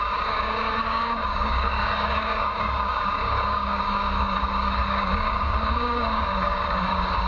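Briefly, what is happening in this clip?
KZ2 shifter kart's 125 cc two-stroke engine heard from on board at racing speed, its revs rising and falling again and again around the lap.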